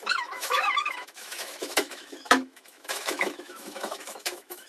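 Plastic packaging rustling and crinkling as it is handled, with scattered clicks and knocks. The sharpest knock comes about two and a half seconds in.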